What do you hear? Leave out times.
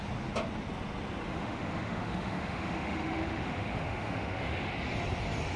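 SGP-Lohner E1 tram moving past at close range: a steady rumble of its wheels and running gear on the rails, growing a little louder.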